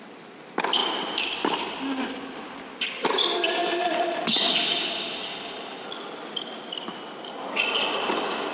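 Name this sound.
tennis ball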